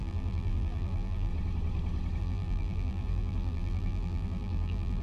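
Engine of a narrow wooden boat running steadily while under way, a low even hum.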